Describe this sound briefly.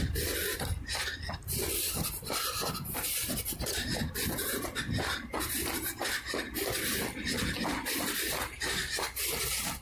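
A runner's footsteps on a dirt trail, a quick, even run of scuffs and thuds, with hard breathing and the scratchy rubbing of a hand-held phone against its microphone.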